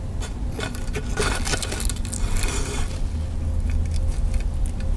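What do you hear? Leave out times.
Scraping and clinking of a clay dish with a roasted squash on it, dragged out of a clay stove with a wooden stick.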